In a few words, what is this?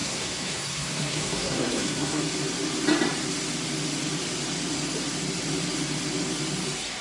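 hiss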